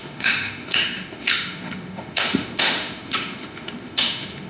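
Close-miked chewing of sticky glazed pork ribs: a steady run of sharp mouth clicks, about two a second.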